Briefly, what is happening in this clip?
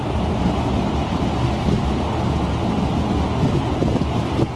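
Strong wind buffeting the camera microphone on the open deck of a moving ferry.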